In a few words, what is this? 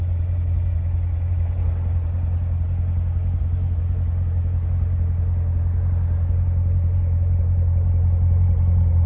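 car engine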